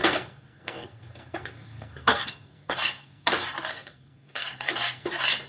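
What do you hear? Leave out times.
Perforated steel spatula scraping and knocking against a steel pan as a thick sesame and jaggery burfi mixture is stirred and pressed.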